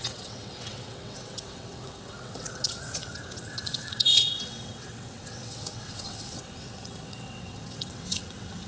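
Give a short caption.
A hand rubbing thick masala paste over a whole quail in a stainless-steel bowl: scattered small wet clicks and squishes.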